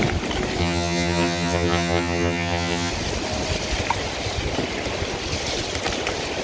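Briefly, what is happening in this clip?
Electric mountain bike rattling and rumbling over a rough dirt trail at speed, with tyre noise and wind buffeting the camera microphone, and a rushing mountain stream heard underneath as a steady hiss.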